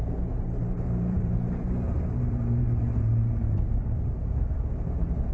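BMW R 1200 RT's flat-twin engine running while riding, with road noise; the engine note shifts slightly as the pace changes.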